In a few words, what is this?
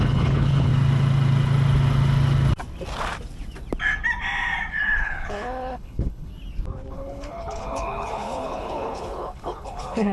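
chickens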